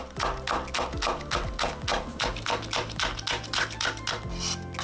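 A chef's knife slicing a Korean green onion on a wooden cutting board: quick, even chops, about four or five a second, stopping about four and a half seconds in.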